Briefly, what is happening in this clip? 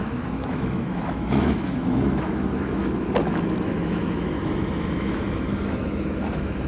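2005 Ski-doo Summit snowmobile engine idling steadily.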